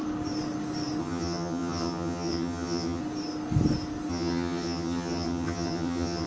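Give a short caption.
Testing machine running during a four-point bending test.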